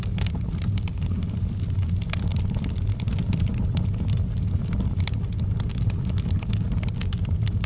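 Wood logs burning in a fireplace: a steady low rumble of flame with frequent sharp crackles and pops at irregular intervals.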